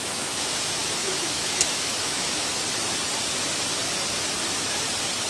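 Steady rush of a waterfall and stream over rocks, with one sharp click about one and a half seconds in.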